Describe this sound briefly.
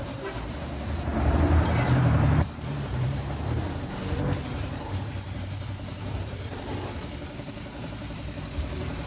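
Gravity-feed air spray gun hissing steadily as it sprays paint, with a few brief breaks where the trigger is let off.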